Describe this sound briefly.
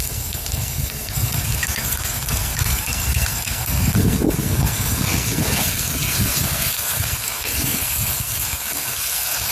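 Chopped onion, herb and barberry filling sizzling in a frying pan over wood embers, with a metal spoon stirring and scraping against the pan in sharp clicks.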